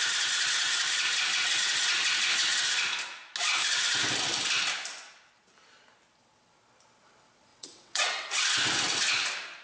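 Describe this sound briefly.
Electric starter cranking the 100cc Chinese quad ATV's single-cylinder engine with the choke on, in four bursts.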